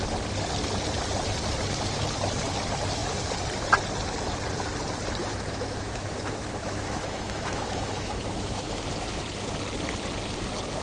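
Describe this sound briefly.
Rain falling with rainwater running, a steady rushing hiss.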